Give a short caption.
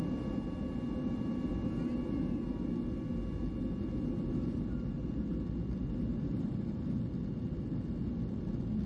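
Inside the cabin of a Boeing 737-800 taxiing: a steady low rumble of its CFM56-7B engines at taxi power and the rolling airframe, with a steady high whine from the engines on top.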